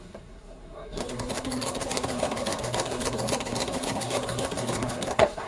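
Sewing machine starting about half a second in and stitching at a fast, even rate over a steady motor hum, then stopping shortly before the end. It is running a half-inch seam that joins the vinyl boxing to the cushion's bottom plate.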